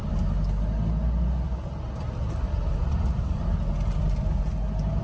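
Car cabin noise while driving: a steady low rumble of engine and road, with a faint whine that rises a little near the end.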